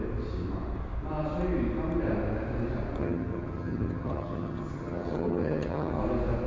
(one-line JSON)
{"title": "TAIPEI FINE ARTS MUSEUM, Zhongshan District - sounds of the space", "date": "2014-01-20 11:56:00", "description": "environmental sounds of the Exhibition space, Aircraft traveling through, Binaural recordings, Zoom H4n + Soundman OKM II", "latitude": "25.07", "longitude": "121.52", "timezone": "Asia/Taipei"}